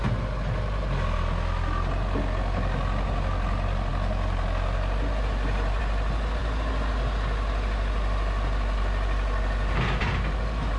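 Caterpillar 312C excavator's diesel engine idling steadily, a low drone. A short hiss breaks in about ten seconds in.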